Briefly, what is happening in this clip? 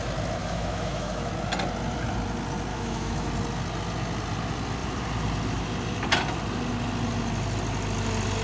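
Caterpillar 312 hydraulic excavator's diesel engine running steadily while it digs and swings a bucket of soil. A few sharp knocks are spaced through it.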